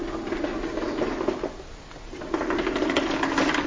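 Metal spatula scraping and ticking against the crepe griddle as it is worked under the crepe's edge, louder in the second half, over a steady low hum.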